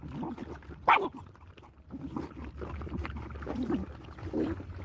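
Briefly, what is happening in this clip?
A pack of young dogs eating together from one dish, with steady scrappy feeding noise broken by about four short, sharp yelps as they jostle for the food.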